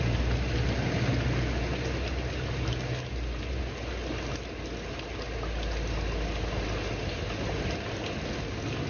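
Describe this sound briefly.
Heavy rain falling steadily and pouring off a roof edge in a continuous wash.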